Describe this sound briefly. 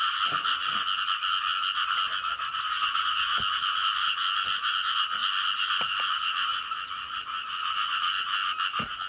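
A dense, steady chorus of calling creatures in two high pitches, unbroken throughout, with the dull chops of a hoe striking soil now and then.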